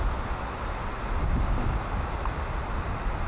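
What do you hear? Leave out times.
Wind buffeting a GoPro Hero 4 Silver's microphone.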